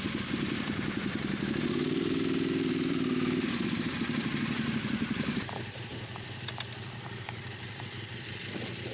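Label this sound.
motorcycle engine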